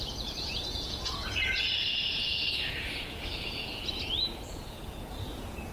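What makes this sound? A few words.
songbird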